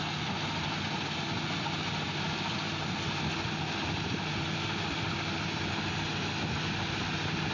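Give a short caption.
CLAAS tracked combine harvester running steadily while harvesting a standing crop: a loud, even engine note that holds one pitch, with the machine's working noise over it.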